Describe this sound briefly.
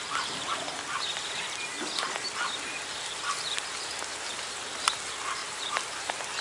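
Schipperke puppy making short, high squeaky growls and yips while biting and tugging at a rag.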